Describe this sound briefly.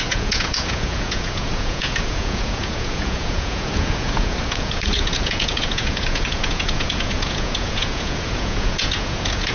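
Typing on a computer keyboard: scattered single keystrokes.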